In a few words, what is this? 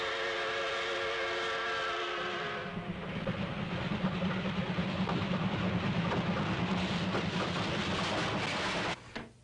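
steam locomotive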